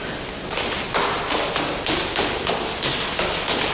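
A run of sharp taps or knocks, about three a second, starting about a second in and running on unevenly.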